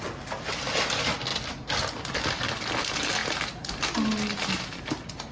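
A clear plastic food bag crinkling and rustling as it is handled, in irregular bursts.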